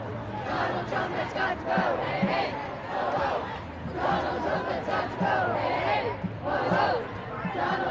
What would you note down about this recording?
Anti-Trump Protests in 5th Avenue next to Trump Tower. Zoom H4n